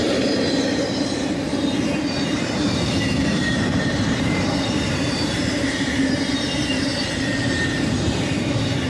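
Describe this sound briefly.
Intermodal freight cars of a BNSF Z train rolling past at speed.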